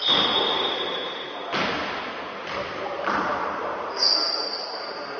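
Basketball game sounds on an indoor court: the ball bouncing on the floor with a couple of thuds, and long high-pitched squeaks, one at the start and another about three and a half seconds in.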